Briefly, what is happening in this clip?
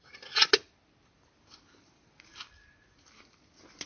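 Tomato vines being handled as ripe tomatoes are picked.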